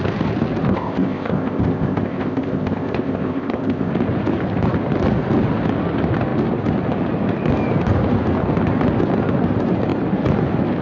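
Fireworks display going off in quick succession: a loud, continuous crackle with many sharp bangs.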